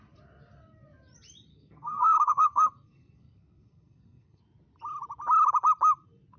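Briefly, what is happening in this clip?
Zebra dove (perkutut) cooing.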